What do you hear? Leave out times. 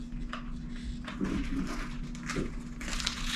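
A plastic paintbrush handle scraping and rubbing hot glue across mesh drywall tape on a carpet, in many quick strokes.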